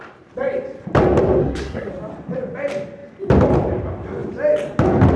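Group of djembe drums struck by hand, starting with a few scattered beats about half a second in and building into dense, overlapping strikes after the middle, with a voice calling out between the beats.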